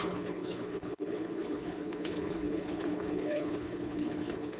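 Handling noise and a sharp knock right at the start as the camera is moved, over a steady low hum, with a few faint clicks.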